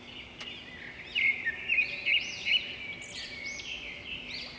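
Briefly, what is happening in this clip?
Small birds chirping and trilling throughout.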